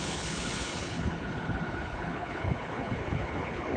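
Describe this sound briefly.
Tokyo Metro 05 series subway train pulling out of an underground station.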